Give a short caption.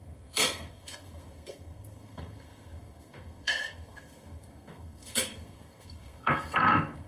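A metal spoon clinking and scraping against a stainless sauté pan and a ceramic bowl as stewed broad beans are served out.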